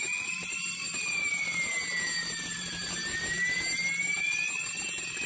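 Fire alarm sounder wailing in a slow rising-and-falling sweep over a steady low hum, set off by the beam smoke detector seeing simulated smoke.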